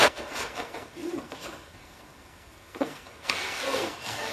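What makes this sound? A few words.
cardboard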